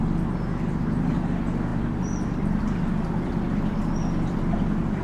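Small boat outboard motor running steadily at low canal speed. A few faint, short, high bird chirps sound over it.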